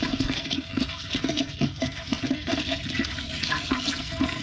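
Freshly caught live fish flapping and splashing in a shallow tub of water among crabs: a busy, irregular wet slapping and splashing, over a steady low hum.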